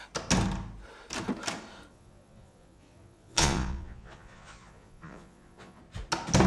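A heavy wooden door banging: knocks and thuds about a half and one and a half seconds in, a loud slam about three and a half seconds in, and another loud bang near the end.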